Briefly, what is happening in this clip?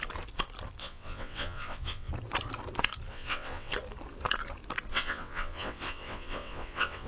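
Close-miked eating: a person biting and chewing spicy braised food, with wet, crunchy mouth sounds and many small clicks, on and off throughout.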